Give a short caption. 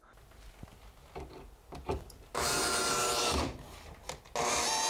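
Makita cordless drill/driver driving screws into MDF, its motor whining in several separate runs.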